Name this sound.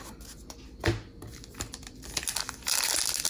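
card pack wrapper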